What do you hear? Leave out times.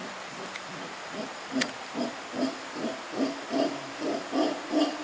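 Mantled howler monkey calling.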